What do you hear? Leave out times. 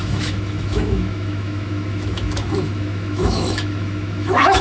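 A small white dog romping and scrabbling on a fabric-covered sofa.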